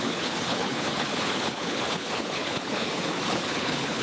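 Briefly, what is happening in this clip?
Waterfall rushing, a loud steady noise of falling water.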